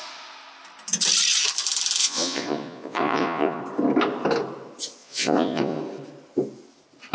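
Cordless impact driver hammering a screw into a sheet-metal cover, a fast run of clicks about one and a half seconds in. Several bursts of metallic clanking and rattling from the panel and lathe cabinet come before and after it.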